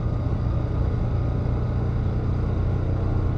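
Bajaj Pulsar RS200's single-cylinder engine running at a steady pitch while riding, with a constant rushing noise over it.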